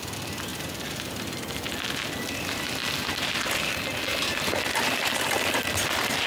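Child's bicycle rolling over a cracked, gritty paved lane: tyres crackling on grit, with small clicks and rattles. It grows louder as the bike comes close, loudest in a rush of noise just before the end.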